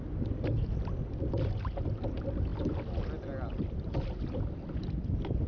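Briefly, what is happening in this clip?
Wind buffeting the action camera's microphone, a steady low rumble, with scattered small clicks and knocks of hands working on a fishing hook and line.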